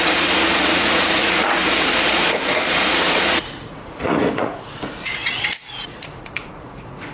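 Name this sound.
plastic bag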